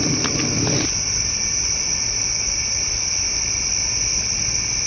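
Steady high-pitched chorus of night insects in the woods, typical of crickets, going without a break. Soft rustling and a few clicks in the first second stop abruptly about a second in.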